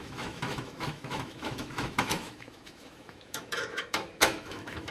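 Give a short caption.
Screwdriver turning the CPU heatsink's mounting screws in an HP ProDesk 600 G1 desktop: rapid, irregular small clicks.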